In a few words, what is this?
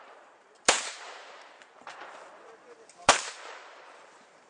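pistol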